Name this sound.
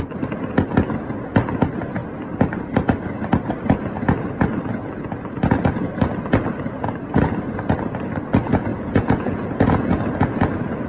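fireworks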